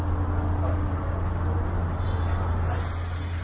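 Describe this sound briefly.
Busy city-street traffic with passersby talking.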